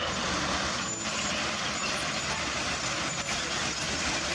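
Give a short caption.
A diesel dump truck's engine runs steadily while its raised bed tips a load of earth and rocks out the back, with a constant rushing noise over the low engine hum.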